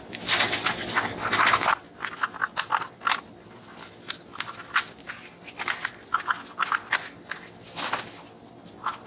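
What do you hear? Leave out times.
Scissors cutting through chart paper.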